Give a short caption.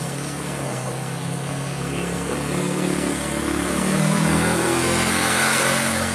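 A motor vehicle's engine running nearby.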